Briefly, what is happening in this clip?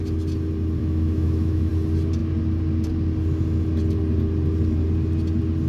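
Hydraulic excavator's diesel engine running steadily under working load, heard from inside the cab.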